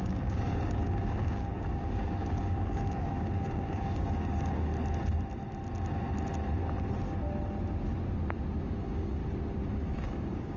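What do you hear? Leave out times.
Cabin noise of an Airbus A321 rolling on the ground after landing: a steady low rumble of the engines and wheels with a faint engine whine.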